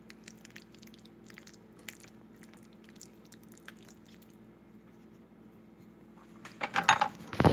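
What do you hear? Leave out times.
A spatula stirring thick, sticky macaroni and cheese in a cast-iron skillet: soft wet squishes and light clicks against the pan.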